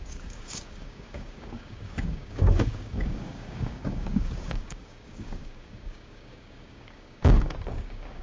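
Pickup truck's driver door as the driver gets out: two heavy thunks about five seconds apart, the second a door slam, with faint rustling of clothes and seat between.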